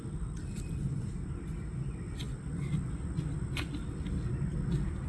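Outdoor ambience: a steady low rumble with a few faint clicks, the clearest about three and a half seconds in, and a faint steady high tone.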